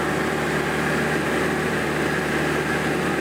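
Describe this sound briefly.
Single-engine high-wing light aircraft in cruise: a steady engine and propeller drone heard inside the cabin, holding several steady tones without change.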